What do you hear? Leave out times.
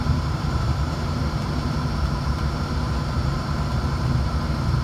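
Cabin noise of a jet airliner taxiing: a steady low engine rumble with a thin, constant high whine, and a couple of brief knocks along the way.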